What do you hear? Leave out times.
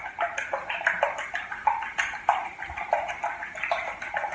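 Egg-and-milk mixture being whipped by hand with a metal utensil in a glass bowl.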